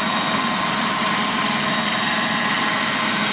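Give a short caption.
Scale radio-controlled model helicopter flying, its motor and rotors giving a steady whine over a rushing hiss.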